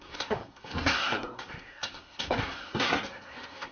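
Metal battery rack being shoved into a plywood closet, its frame knocking and scraping against the wood in a series of clanks.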